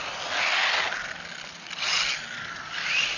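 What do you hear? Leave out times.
Electric RC drift truck driving, its motor whining up and down in several bursts of throttle, with tyre and scrape noise.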